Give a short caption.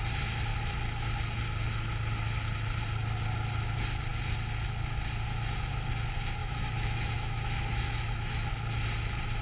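Kawasaki Ninja 650's parallel-twin engine running steadily as the motorcycle rides along.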